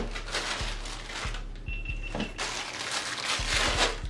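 Rustling of plastic wrap and packaging with small knocks as a wireless handheld microphone is taken out of its box, with a brief high squeak about two seconds in.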